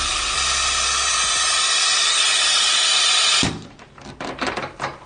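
Compressed air hissing steadily through a 3D-printed venturi jet siphon (eductor) that is sucking leftover oil out of the engine's cylinders, cut off suddenly with a click about three and a half seconds in, followed by a few light handling knocks.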